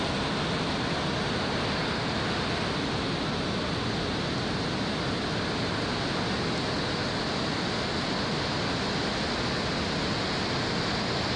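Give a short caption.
Ocean surf breaking along a rocky shore, heard as a steady, even rushing noise with no distinct swells or crashes.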